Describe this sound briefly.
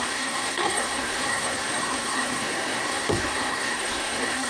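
KitchenAid Classic stand mixer running steadily, its motor humming as the beater mixes dry bath-bomb mix with citric acid in the steel bowl. A few short sharp knocks come from things being set down on the counter.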